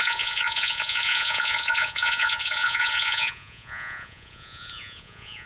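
Hot oil sizzling and crackling in an aluminium karahi of deep-frying pakoras. About three and a half seconds in it cuts off to quieter open-air ambience with a crow cawing and short whistling bird calls.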